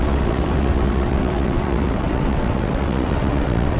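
Loud, steady roar of Niagara Falls' Bridal Veil Falls crashing onto the rocks close by, an unbroken rushing noise heavy in the low end.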